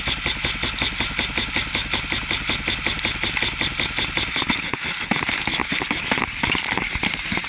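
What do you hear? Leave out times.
Lawn sprinkler spraying with a fast, even pulsing, water spattering onto the camera.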